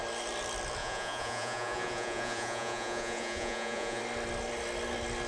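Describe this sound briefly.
Small gasoline engine of lawn equipment running steadily at a constant speed.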